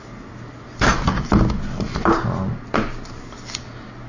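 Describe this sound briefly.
A run of sharp knocks and clacks from trading cards and their hard plastic cases being handled and set down on a table.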